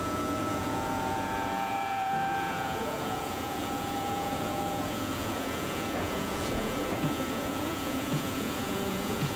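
Heckert CWK 1600 horizontal machining centre running: a steady mechanical noise with a constant high whine, and whining drive tones that shift in pitch in the first half as the spindle head moves. A few light knocks come near the end.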